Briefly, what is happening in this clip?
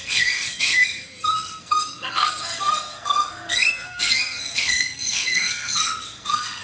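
Parrots in an aviary calling and chattering in many short chirps.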